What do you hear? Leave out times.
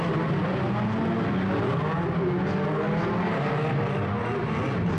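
Several banger racing cars' engines revving hard at the same time, their overlapping pitches rising and falling as they push against each other in the mud.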